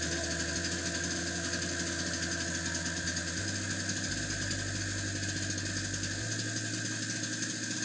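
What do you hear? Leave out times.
Norton PGI 1100 inverter generator's small two-stroke gasoline engine running steadily.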